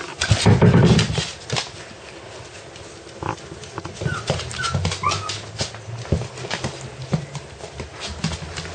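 Puppies playing: short, high, rising whimpers and squeaks, with light clicks and pattering of paws on a wooden floor. A loud, low burst about half a second in is the loudest thing.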